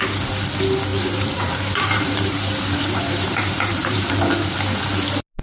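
Chopped tomato, small onions and garlic sizzling steadily in oil in a clay pot, stirred with a wooden spatula, with a few faint taps along the way: the tomato is being fried down until it softens and mashes. The sound cuts off abruptly just before the end.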